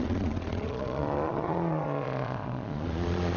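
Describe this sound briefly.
Cruiser motorcycles riding past one after another in a parade, their engines running loud and overlapping.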